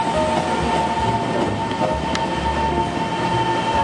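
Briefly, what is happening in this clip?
Taiwan Railways EMU700 electric multiple unit pulling into the station: steady running noise of the train on the rails, with a high whine throughout.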